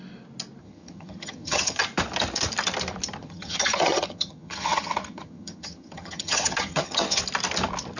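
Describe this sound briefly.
Dillon 550 progressive reloading press being cycled by hand to load 9mm Luger: repeated short bursts of metallic clanking and clinking from the press linkage, shell plate and brass cases.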